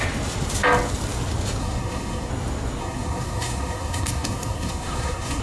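A single ringing metallic clink about half a second in, a steel spatula striking the flat steel top of a Blackstone griddle, over a steady low background noise.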